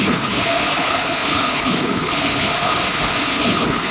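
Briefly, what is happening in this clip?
Large-format inkjet printer printing a banner: the motor-driven print-head carriage sweeps back and forth with a steady whine.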